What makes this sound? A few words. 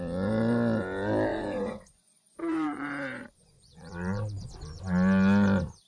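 parrot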